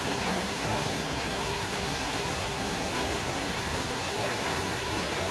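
Steady rush of a small creek cascading over mossy boulders.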